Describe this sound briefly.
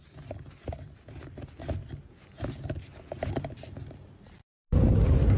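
Snow crunching and scraping as a gloved hand packs it into a bowl-shaped snowball mould, in irregular scrapes with a few sharp clicks.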